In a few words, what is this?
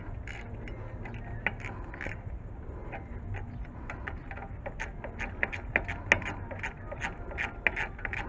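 socket ratchet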